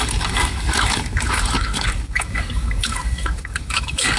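Tapatio Doritos tortilla chips being crunched and chewed, in a run of short, irregular crisp crackles.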